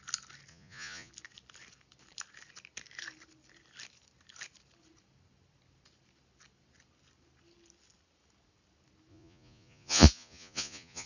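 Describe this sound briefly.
Glitter slime being peeled out of plastic cups and stretched by hand: soft sticky crackling and tearing, broken by a few sharp clicks.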